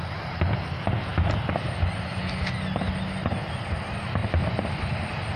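Aerial fireworks shells bursting, many bangs and cracks in quick, irregular succession over a steady low hum.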